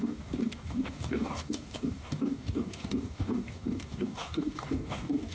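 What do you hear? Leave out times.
Hoofbeats of a yearling Appaloosa horse trotting and cantering around a dirt-floored pen.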